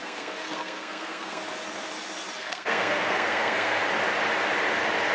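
Swiss-type CNC lathe running while it turns a brass part: a steady machine noise with faint steady tones. About two and a half seconds in it changes abruptly to a louder, even hissing shop noise, which stops suddenly near the end.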